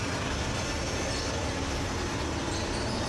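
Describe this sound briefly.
Airbus A330 jet airliner taxiing with its engines at idle: a steady low rumble and hiss.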